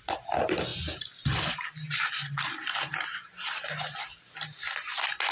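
Close-up crunchy chewing of a dry piece of multani mitti (Fuller's earth clay), a run of irregular crisp crunches.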